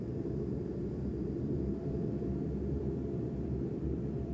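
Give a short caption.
Airliner turboprop engine starting, heard from inside the passenger cabin: a whine rises steadily in pitch as the turbine spools up and the six-bladed propeller begins turning.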